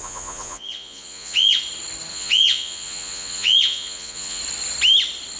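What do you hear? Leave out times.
Recorded calls of several forest bird species edited one after another.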